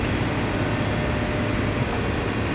wugu, New Taipei City - Engineering Construction